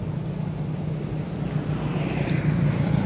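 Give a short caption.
A steady low hum of an engine running.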